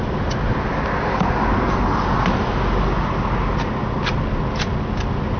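Steel mason's trowel spreading mortar onto the end of a concrete block, with a few sharp clicks and taps, the loudest about a second in, over a steady low rumble.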